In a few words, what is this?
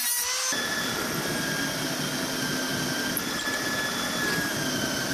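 power tool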